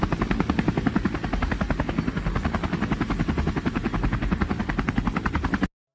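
Helicopter rotor sound: a fast, even chop of the blades that cuts off suddenly about five and a half seconds in.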